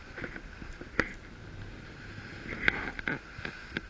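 Skis gliding over freshly groomed powder snow: a steady swishing hiss broken by a few sharp clicks, the clearest about a second in and around three seconds in.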